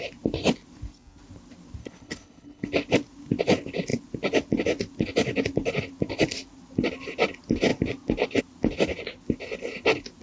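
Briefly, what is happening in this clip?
Pentel PG5 mechanical pencil writing Korean characters on lined paper.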